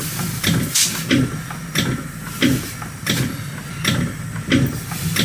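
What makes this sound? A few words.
locomotive cab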